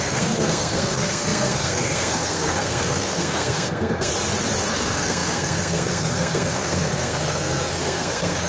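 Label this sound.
spray gun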